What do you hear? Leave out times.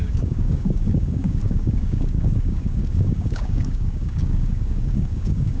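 Wind buffeting the microphone in a steady, gusting low rumble.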